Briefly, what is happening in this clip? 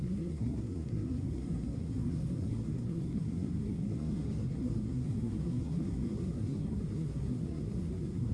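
Steady cabin noise of a Southwest Airlines Boeing 737 descending.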